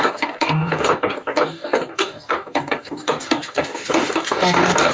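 Metal balloon whisk beating a flour batter in a glass bowl: rapid, irregular clicks and scrapes of the wires against the glass, whisking out the lumps.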